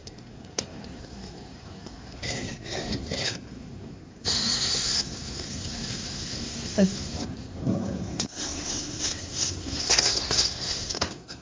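Chapati batter made with jackfruit juice meeting a hot iron tawa: a sudden loud sizzle about four seconds in that settles into a steady sizzle, then a second spell of crackly sizzling in the last few seconds. Quieter handling sounds come before the first sizzle.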